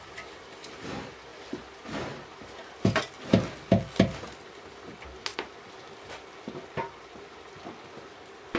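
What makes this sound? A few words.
cooking pot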